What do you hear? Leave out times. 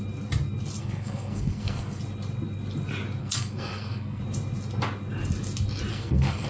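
Hands squeezing and rolling a meatball mixture of minced pork and soaked bread over a glass bowl: faint, soft squishing with a few light taps.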